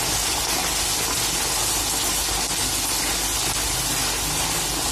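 A bhatura deep-frying in hot oil in a steel pot: a steady sizzle with fine crackling from the oil bubbling around the puffed dough, easing slightly toward the end.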